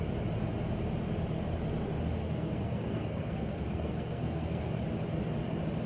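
Steady low hum with an even hiss that does not change, typical of a running aquarium filter.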